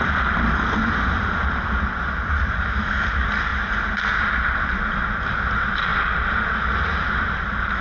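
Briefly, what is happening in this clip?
Ice hockey rink sounds: skate blades scraping and carving the ice in a steady hiss, with a low rumble under it. Sharp clacks of sticks and puck cut through.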